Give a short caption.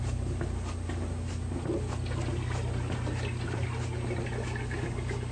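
Footsteps on a wooden yacht deck, a string of light, fairly even taps, over a steady low hum.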